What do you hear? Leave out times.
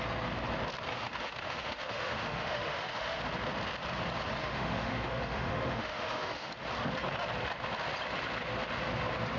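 Case tracked excavator's diesel engine running under load as its bucket tears into a wood-frame house, with wood and siding cracking and splintering and sharp cracks now and then.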